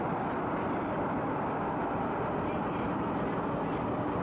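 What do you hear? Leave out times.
Steady running noise inside a carriage of an MTR East Rail Line MLR electric train, one even rumble at a constant level.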